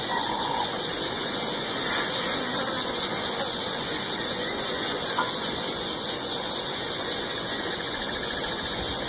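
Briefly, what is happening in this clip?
Steady, high-pitched chorus of insects shrilling without a break across the bush.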